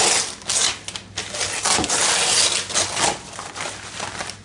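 Wrapping paper being ripped and crumpled by a toddler's hands in several quick tears. The loudest rip comes about two seconds in, and the sound dies down to light rustling near the end.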